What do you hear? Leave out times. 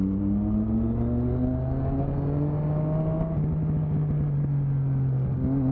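Motorcycle engine and exhaust heard from on board while riding.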